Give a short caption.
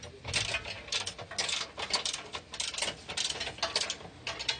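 Socket ratchet clicking in quick runs as a bolt on the front suspension arm is turned, with some metal clinks of tools on the parts.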